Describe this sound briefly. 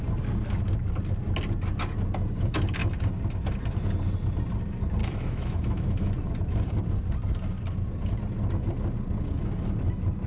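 Boat motor running steadily at low speed, a constant low hum.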